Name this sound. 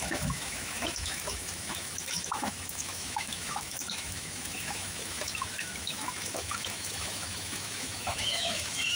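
falling water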